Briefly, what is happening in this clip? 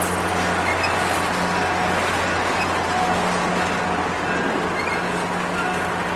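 Passenger train cars rolling past at close range: a steady rumble of steel wheels on the rails, with a constant low hum underneath.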